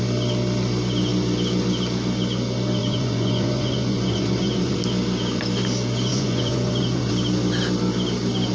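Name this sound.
hum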